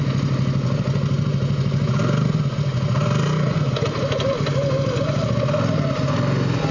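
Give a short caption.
An off-road 4x4's engine running at low revs, the throttle opened and eased again and again so the pitch rises and falls.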